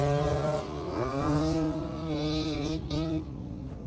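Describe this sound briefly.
Motorcycle engines revving up and easing off over and over as the bikes accelerate and slow on a dirt track.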